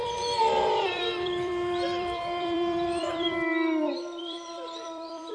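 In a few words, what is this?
dog howl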